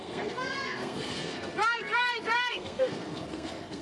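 Bumper cars running on the rink floor with a steady rolling rumble; about two seconds in, a high voice calls out three times in quick succession, each call short and rising then falling in pitch.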